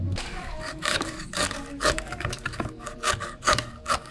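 Small hand blade sawing through a black silicone hose laid on a wooden board, in rasping strokes about two a second.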